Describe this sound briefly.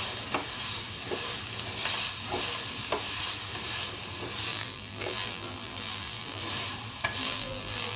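Sliced onions sizzling in hot oil in a frying pan, with a steady hiss, while a spatula stirs them and scrapes and taps against the pan now and then.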